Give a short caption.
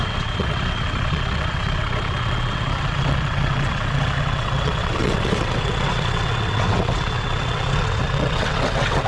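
Cummins diesel engine of an off-road truck running steadily at low revs. A thin high whine above it slowly rises in pitch throughout.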